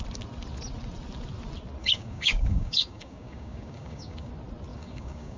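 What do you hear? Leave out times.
House sparrows giving short, sharp chirps in small scattered clusters.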